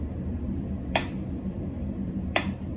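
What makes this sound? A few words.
metronome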